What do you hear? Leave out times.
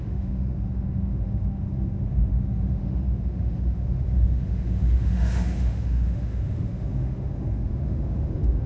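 Steady low rumble of a car driving: engine and tyre noise on the road. Three short knocks or clicks are spread through it.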